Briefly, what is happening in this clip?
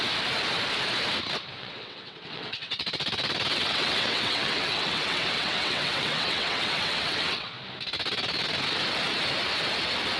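Small ketinting longtail-boat engine running hard at high throttle, spinning an air propeller: a loud, rapid, clattering engine note mixed with the rush of propeller wind. It dips briefly several times.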